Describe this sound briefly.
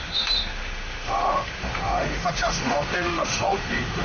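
Steady low engine and road rumble of a small car, heard from inside the cabin as it drives, with a man's voice talking over it.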